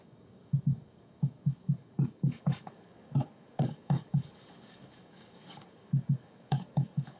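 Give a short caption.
Blending brush dabbing ink onto kraft cardstock pieces.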